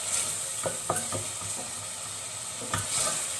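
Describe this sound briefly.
Minced meat and diced carrots sizzling as they sauté in a stainless steel pot, while a wooden spoon stirs them and knocks against the side of the pot now and then.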